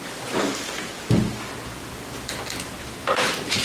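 Handling noise from a circuit board on a wooden base being moved out of its enclosure and set down: a soft knock about a second in, a couple of small clicks, and a brief scrape near the end.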